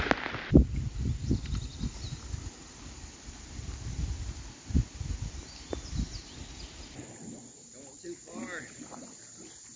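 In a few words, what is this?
rain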